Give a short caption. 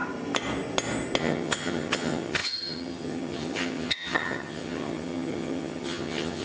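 Blacksmith's hammer striking a red-hot axe head on the anvil: a few separate blows.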